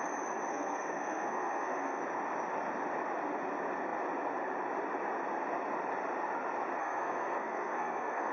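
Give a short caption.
Freight train of tank wagons hauled by SNCF electric locomotives (BB 26000 and BB 7200 series) passing close by: a steady, loud rumble of wheels on rail.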